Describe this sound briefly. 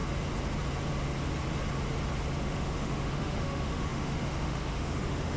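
Helicopter in flight: a loud, steady drone of engine and rotors with a constant low hum and a fainter higher tone, unchanging throughout.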